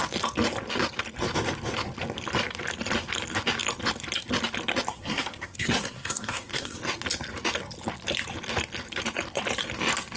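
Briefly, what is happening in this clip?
Close-miked chewing of soft boneless fried chicken by two people: a continuous run of small, sharp mouth clicks and smacks.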